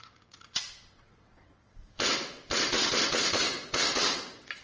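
Gold WE Luger P08 gas blowback airsoft pistol: two sharp clicks as it is handled, then a quick string of about nine loud shots over about two seconds, each a sharp crack with a short decaying tail.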